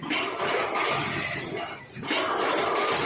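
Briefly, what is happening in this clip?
Multihead weigher running with long pet food sticks: the sticks slide and drop through its stainless steel hoppers and buckets while the bucket gates knock, making an irregular metallic clatter that swells and eases with each cycle.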